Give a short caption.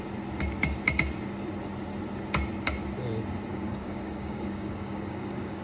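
A knife cutting Spam into cubes on a plate, the blade ticking against the plate.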